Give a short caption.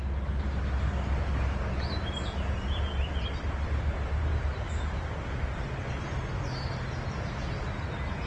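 Birds chirping now and then over a steady low background rumble.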